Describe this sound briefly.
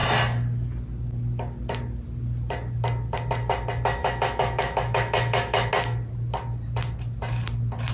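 A 1/16-inch 6013 welding rod, powered by a car battery through jumper cables, tapped and scratched again and again on a steel welding table to strike an arc that will not hold.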